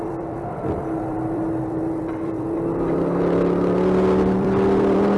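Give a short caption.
Ford Focus ST track car engine heard loud from inside the cabin under hard acceleration.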